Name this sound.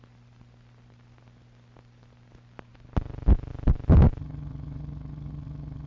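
film soundtrack noise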